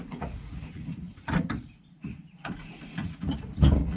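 Metal clunks and rattling from the subframe of a stripped 1968 Dodge Charger being worked loose by hand above a floor jack: a few separate knocks, the loudest near the end.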